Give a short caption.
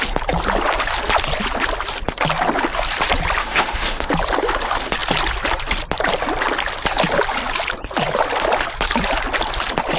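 River water rushing and splashing in a steady, dense wash full of fine spattering crackle.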